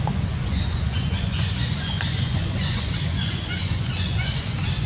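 Steady high-pitched insect drone with scattered short chirps over it and a constant low rumble underneath.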